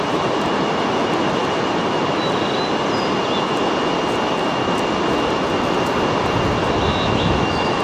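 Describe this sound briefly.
Blue-and-white flycatcher singing short whistled phrases, faint under a loud steady rushing noise.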